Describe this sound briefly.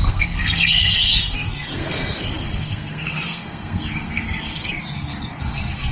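Wild songbirds singing and chirping, with a short trilled phrase repeated several times, over a low steady rumble.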